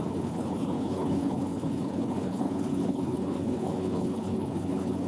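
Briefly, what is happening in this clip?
Piston engine and propeller of a small high-wing light aircraft running steadily in cruise, heard from inside the cabin as an even, unbroken drone.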